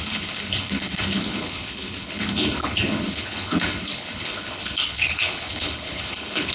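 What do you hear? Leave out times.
Breaded cheese chicken drumstick deep-frying in hot oil in an iron kadai on a raised flame.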